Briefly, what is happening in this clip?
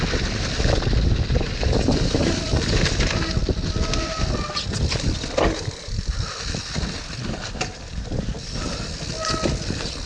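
Mountain bike being ridden over rough trail: steady wind on the microphone.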